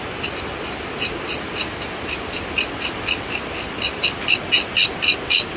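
Insects droning steadily at a high pitch, with a series of short high squeaks, about four a second, growing louder toward the end.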